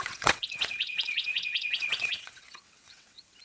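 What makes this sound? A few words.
bird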